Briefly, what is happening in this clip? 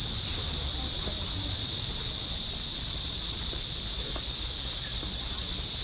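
A loud, steady, high-pitched buzzing chorus, typical of cicadas in street trees, over low street traffic noise.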